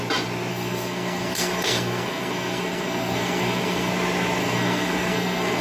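Whirlpool top-load washing machine's drain pump running with a steady hum as the machine drains during its recalibration cycle. Two short clicks sound, one just after the start and a louder one about two seconds in.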